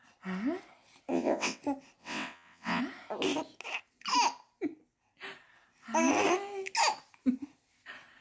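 A baby laughing and squealing in short bursts, with babbling in between; the longest run of laughter comes about two-thirds of the way through.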